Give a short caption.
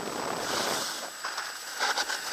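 Wind rushing over the microphone of a camera moving down a ski slope, mixed with skis hissing and scraping on packed snow; the rush swells and eases in surges as the skier turns.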